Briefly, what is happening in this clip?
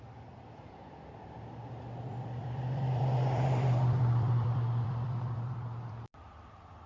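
Mercedes-Benz 190E (W201) driving past close by.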